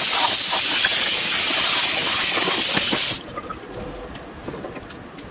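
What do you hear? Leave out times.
Bench buffer's cotton buffing wheel running with a steady motor hum while small metal parts are held against it for polishing.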